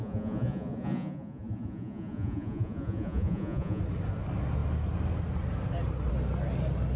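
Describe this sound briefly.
Car engines.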